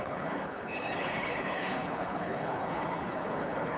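A child's high-pitched squeal, about a second long and falling in pitch at the end, over the steady chatter of a crowded ice rink.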